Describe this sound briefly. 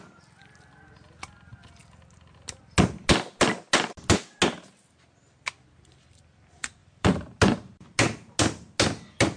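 Meat cleaver striking beef on a wooden tree-trunk chopping block, pounding the slices flat.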